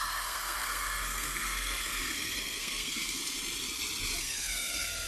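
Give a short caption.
Cola poured from a can over ice into a glass mug.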